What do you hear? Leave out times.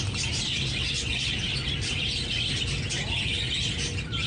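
Small birds chirping continuously in a dense chorus, over a low rumble.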